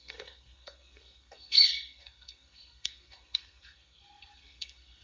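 A small bird chirps once, short and high, about two seconds in, followed by a few faint scattered clicks.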